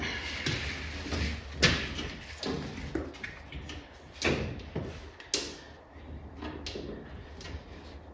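Rubber door weatherstripping being pressed into a car door by hand, with irregular clicks and knocks as its T-shaped clips are pushed into the holes in the door. The loudest knocks come about one and a half seconds in and around four and a half seconds in.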